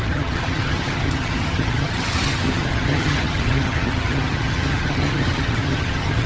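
A purse seiner's engine runs steadily under way, a low drone mixed with the sea rushing past the hull and wind on the microphone.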